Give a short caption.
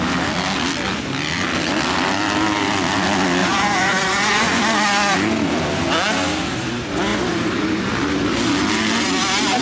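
Motocross bikes' engines revving on a dirt track, the engine notes rising and falling as riders go through the jumps and bends.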